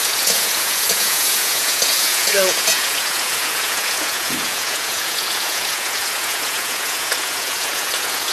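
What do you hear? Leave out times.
Prawns and green chillies sizzling steadily in hot mustard oil in an aluminium kadai, with occasional faint clicks of the metal spatula stirring them.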